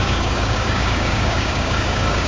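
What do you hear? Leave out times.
Wind blowing steadily through leafy trees, with a low rumble of wind on the microphone.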